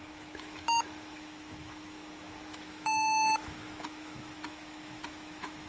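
Motherboard's PC speaker beeping: one short beep, then about two seconds later a longer beep of the same pitch.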